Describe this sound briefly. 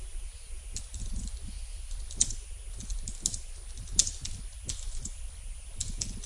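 Computer keyboard typing: irregular runs of key clicks as a sentence is typed, over a steady background hum.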